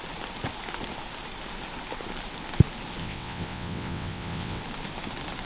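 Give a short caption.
Steady rain falling, with scattered louder single drops.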